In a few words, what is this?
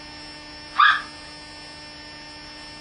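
dog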